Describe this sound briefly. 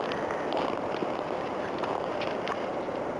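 Skis sliding and scraping over snow, a steady rough hiss dotted with small crackles.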